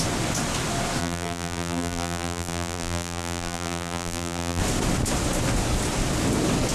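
Heavy, steady rain falling, a continuous hiss with scattered sharp ticks; one louder tick stands out about five seconds in.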